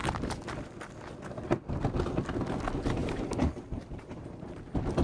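Loaded Old Town fishing kayak being hauled over gravel: gravel crunching and the hull and mounted gear rattling with irregular knocks.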